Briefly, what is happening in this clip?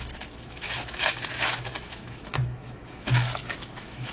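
Foil basketball-card pack wrappers being torn open and crinkled by hand, with irregular ripping and rustling.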